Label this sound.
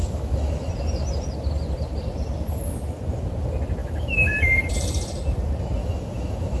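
bird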